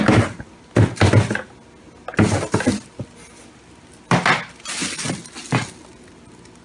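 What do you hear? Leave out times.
Plastic dust bin of a robot vacuum being knocked and shaken over a plastic-bag-lined bucket to empty out its dust and debris, with the bag rustling.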